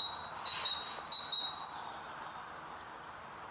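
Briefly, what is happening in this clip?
Small woodland songbirds singing, faint, in repeated short phrases of quick high notes with brief pauses between them.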